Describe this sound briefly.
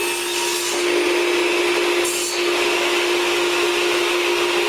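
Bosch portable table saw switched on and cutting a thick wooden board.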